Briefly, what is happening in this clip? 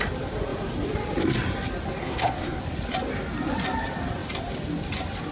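Hand-spun potter's wheel, a heavy disc turning on a wooden pivot, pushed round with a stick: irregular light clicks and knocks.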